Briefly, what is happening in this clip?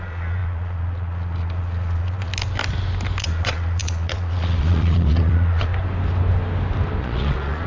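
Footsteps and handling knocks on dry leaves and grass, a few separate thumps spread through.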